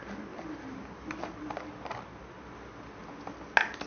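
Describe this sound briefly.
Fingers handling a small plastic cosmetics box while trying to open it.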